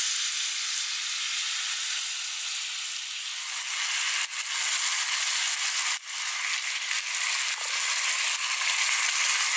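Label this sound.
frying pan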